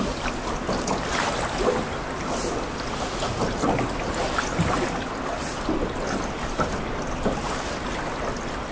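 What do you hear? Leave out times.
River water heard from underwater: a muffled, steady wash with many faint scattered clicks and ticks.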